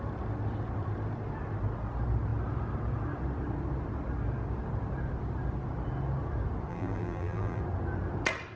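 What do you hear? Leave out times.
A steady low outdoor background hum with a few faint clicks.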